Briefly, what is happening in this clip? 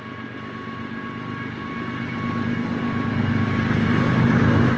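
BNSF diesel freight train approaching and sounding its multi-chime air horn for much of the first two-thirds.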